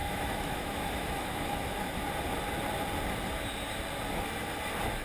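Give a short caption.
Arctic Cat ZR 4000 RR snowmobile running steadily at speed across lake ice, heard from the rider's seat: engine and studded track make a loud continuous drone with a steady whine on top.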